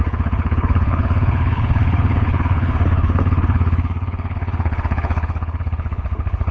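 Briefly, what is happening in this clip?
Honda CG 150 Fan's single-cylinder four-stroke engine running steadily under way.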